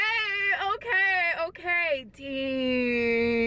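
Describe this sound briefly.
A woman's voice singing wordless notes with no backing: a high note that rises and falls, a run of short wavering notes.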